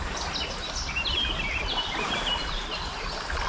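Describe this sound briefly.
Small birds singing short, quick phrases of stepped notes over the steady rush of river water.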